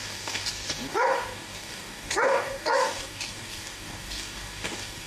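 A dog barking three times: once just under one and a half seconds in, then twice in quick succession about two and a half seconds in.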